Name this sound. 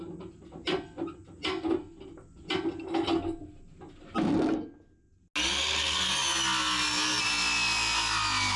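construction work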